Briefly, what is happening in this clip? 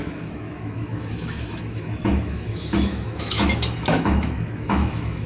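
Irregular light knocks and clatter of a metal spoon against a plastic sieve as gram flour is spooned in and sifted, over a low steady background hum.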